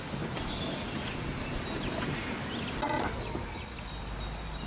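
Knife slicing cooked chicken breast on a cutting board, quiet apart from one sharp knock of the blade on the board about three seconds in.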